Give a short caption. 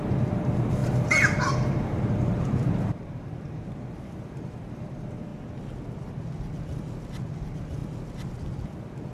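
Feral hogs squealing.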